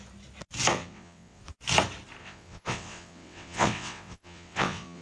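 Steel cleaver chopping long beans (cowpeas) on a wooden cutting board: a sharp knock of the blade striking the board about once a second.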